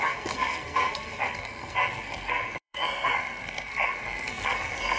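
Live-steam garden-scale locomotive chuffing as it runs, its exhaust beats coming regularly about three times a second over a steady hiss. The sound cuts out for an instant a little past the middle.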